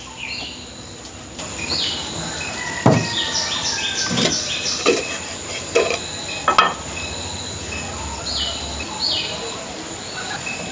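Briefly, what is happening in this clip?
Birds chirping and a steady high insect drone, with a few sharp knocks and scrapes of a scoop against a clay pot as flour is measured out.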